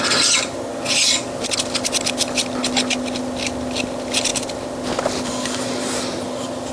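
Threaded parts of a refractor telescope's lens cell being screwed together by hand: two rasping scrapes, then a quick run of small clicks from the threads for a couple of seconds, fading to faint rubbing.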